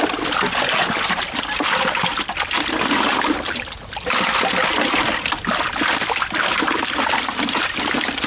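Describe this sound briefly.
Live fish crowded in a net in shallow water, thrashing and splashing, with many quick small splashes as hands scoop among them.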